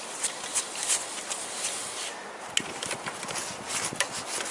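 A 13 mm socket wrench loosening a connecting-rod cap bolt on an engine block: irregular metallic clicks and scraping as the tool turns, with one sharper click about three seconds in.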